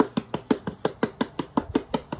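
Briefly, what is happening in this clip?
Bottle-type black-pepper grinder being twisted.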